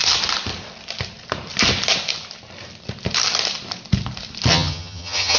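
Clear plastic vacuum-bagging film crinkling and sticky bagging tape crackling as they are peeled off and crumpled by hand, in irregular bursts. There are a few sharp snaps, the loudest about four and a half seconds in.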